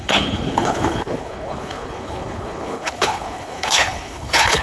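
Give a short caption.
Skateboard wheels rolling over concrete and asphalt, broken by several sharp clacks of the board popping and landing.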